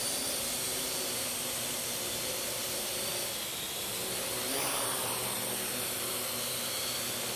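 Parrot AR.Drone 2.0 quadcopter's four electric rotors whirring steadily as it hovers and descends carrying a 100-gram load, with a brief shift in pitch about five seconds in.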